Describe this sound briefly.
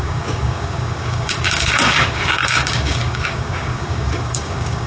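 Plastic Lego pieces clicking and rattling as they are handled and pressed together.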